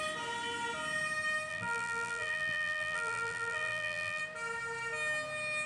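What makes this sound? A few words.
siren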